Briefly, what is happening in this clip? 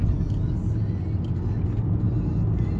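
Car engine and road rumble heard from inside the cabin as the car accelerates at low speed: a steady, low rumble.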